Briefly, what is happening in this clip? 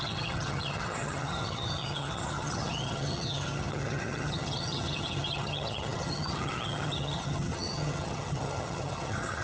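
Small birds chirping again and again over a steady low hiss and rumble of open-air ambience.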